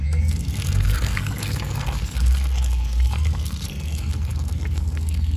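Pickling brine poured from a metal pot into a plastic tub packed with sliced peka (Indian trumpet-tree) pods, the liquid splashing over the pods to cover them, with a low rumble underneath.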